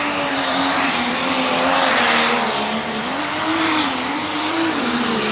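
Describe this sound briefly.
Turbo-diesel engine of a Pro Stock pulling tractor running flat out during a pull.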